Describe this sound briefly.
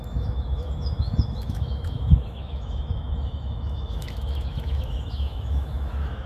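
Low rumble of wind on the microphone outdoors.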